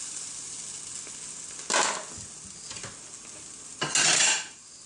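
Egg and melted cheese sizzling in a Gotham Steel nonstick frying pan, with a spatula knocking against the pan about two seconds in and scraping across it for about half a second near four seconds.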